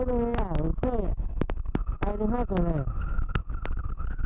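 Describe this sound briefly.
Kawasaki Z400 (399 cc parallel twin) motorcycle riding at steady city speed, with heavy wind rumble on the microphone and a steady high whine that drifts slowly up and down.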